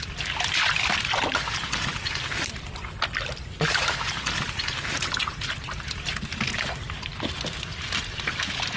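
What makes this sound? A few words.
water splashing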